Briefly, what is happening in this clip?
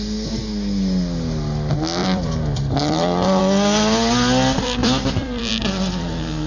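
Rally car engine revving hard through the gears as it comes through on gravel, the pitch climbing and dropping with each shift and lift.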